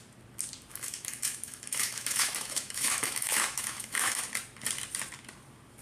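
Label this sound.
card pack wrapper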